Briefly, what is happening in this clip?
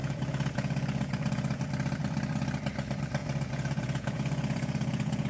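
Dnepr MT10-36 650 cc flat-twin motorcycle engine in a go-kart, idling steadily with no revving.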